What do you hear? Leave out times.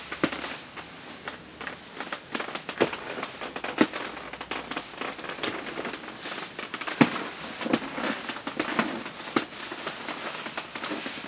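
Shiny nylon clothing rustling and crinkling as a satin-like football jersey is pulled on over a padded nylon jacket and trousers, with scattered sharp crackles from the fabric.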